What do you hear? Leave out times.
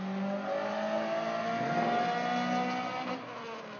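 Drag-racing cars accelerating away down the strip.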